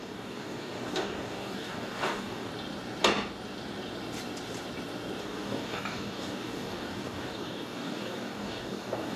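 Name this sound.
tap water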